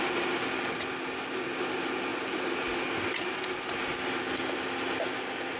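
Potato soup simmering in a pan over a steady low hum from a running kitchen appliance, with a few light clicks of utensils; the sharpest click comes near the end.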